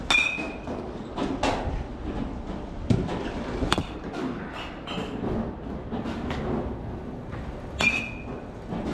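Metal baseball bats striking pitched balls in nearby batting cages: irregular sharp pings every second or two, a few ringing briefly, over a steady background din.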